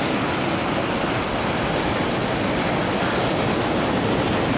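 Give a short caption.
Ocean surf and choppy sea rushing steadily, swelling and easing in slow surges, with some wind.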